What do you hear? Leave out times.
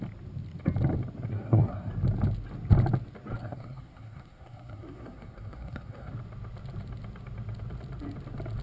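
Mountain bike rolling down a wet, muddy dirt road: a steady rumble of knobby tyres on wet mud that grows louder.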